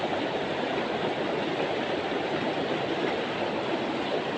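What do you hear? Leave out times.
Shallow, rocky river flowing fast over stones: a steady rushing of water.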